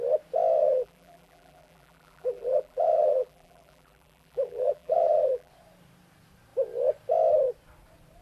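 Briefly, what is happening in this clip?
Spotted dove cooing.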